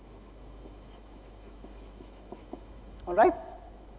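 Felt-tip marker writing on paper, faint scratching strokes with a couple of light taps, followed near the end by a man's brief 'All right.'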